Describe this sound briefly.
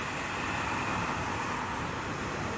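Jet engines of a Boeing 737 running at taxi power.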